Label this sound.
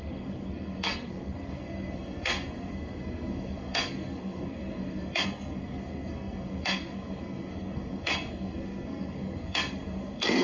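tapping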